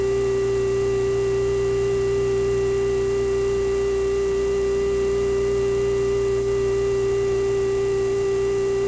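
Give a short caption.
Steady electrical hum on an aircraft intercom recording: one unchanging tone near 400 Hz with fainter higher tones, the whine of the aircraft's AC power system leaking into the audio. No sound of the missile launch is heard.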